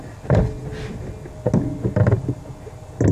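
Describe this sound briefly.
A hand wrench loosening the 13 mm bolt on the brake booster's metal mounting bracket.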